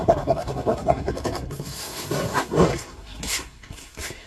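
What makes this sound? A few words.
coin scratching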